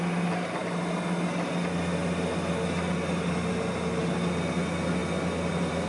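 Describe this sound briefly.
Aciera 22VA drilling-milling machine running, a steady mechanical hum from its spindle motor and drive.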